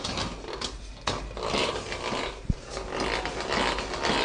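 Tinsmith's rotary flanging machine forming the edge on a sheet-metal chestnut roaster body, a repeated grinding rasp of the rollers and the metal turning through them, with a couple of sharp clicks. The edge it forms is what the roaster's bottom will be seamed onto.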